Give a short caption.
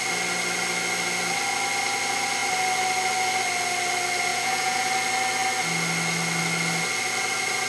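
Sherline CNC mill machining a Delrin rod on its fourth-axis rotary table: the machine runs with a steady high whine.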